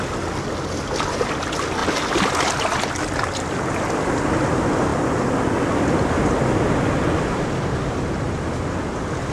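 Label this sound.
wind and waves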